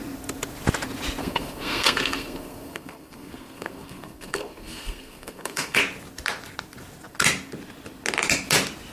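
Scattered small clicks and taps of plastic parts being handled: the halves of a 3D-printed backshell being pressed together around a SCSI cable connector.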